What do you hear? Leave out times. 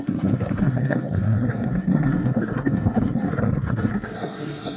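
Scuba diver breathing through a regulator underwater.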